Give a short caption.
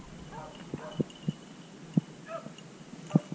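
A pack of beagles baying as they run a cottontail rabbit's scent trail: many short, overlapping hound voices, with a few sharp knocks close by.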